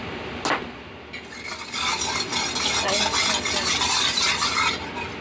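A metal spoon stirring and scraping seasonings in a small stainless steel bowl for about three seconds, ending in two ringing clinks of spoon against bowl. A single sharp click comes about half a second in, before the stirring.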